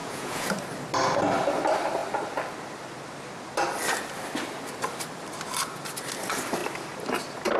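Short bursts of metallic clinking and scraping from hand-tapping small threaded holes in a steel vise jaw with a tap held in a milling machine's chuck, with no machine motor running. There are about four clusters of clicks, the loudest near the end.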